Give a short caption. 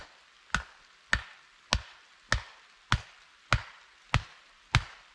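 Axe strikes on wood.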